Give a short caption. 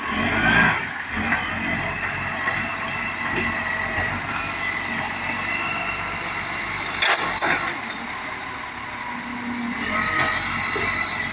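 Garbage truck running at the kerb while its lifting arm picks up and empties wheelie bins, with a steady engine and hydraulic noise broken by repeated clunks and knocks.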